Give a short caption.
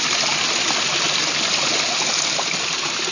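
Small waterfall running low, a thin flow of water trickling and splashing down a rock face in a steady hiss.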